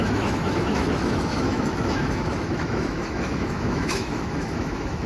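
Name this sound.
diesel train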